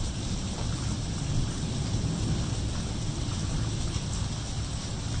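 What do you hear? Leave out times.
Steady heavy rain falling on wet pavement, parked cars and tree leaves.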